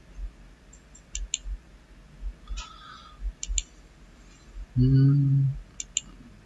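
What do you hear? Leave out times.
Computer mouse clicking, several times and often in quick pairs, over quiet room tone. A short low hum.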